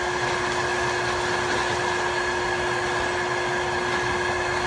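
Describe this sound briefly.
A steady motor drone.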